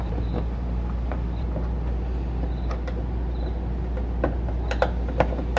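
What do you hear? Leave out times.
Plastic push-pin clips on a 2016 Chevy Silverado's radiator cover being popped out with a screwdriver and pry tool: scattered light clicks and taps.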